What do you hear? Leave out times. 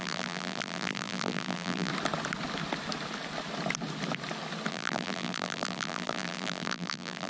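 Steady rain falling, with many irregular sharp ticks of raindrops striking close to the microphone.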